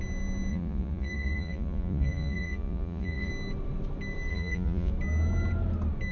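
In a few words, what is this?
reversing alarm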